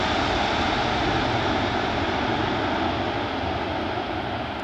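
Jet noise from a C-17 Globemaster III's four turbofan engines as it lands. It is a steady rushing sound that fades over the last couple of seconds as the aircraft rolls away down the runway.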